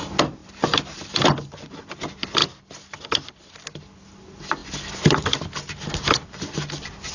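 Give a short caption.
Plastic fuel-pump locking ring being worked by hand on the fuel tank opening while it is lined up on its threads: irregular clicks, knocks and scraping of plastic on plastic.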